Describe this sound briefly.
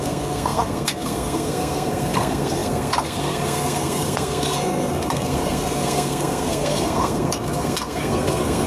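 Food stir-frying in a hot pan: a steady sizzle of oil, with a metal spatula scraping and clinking against the pan now and then.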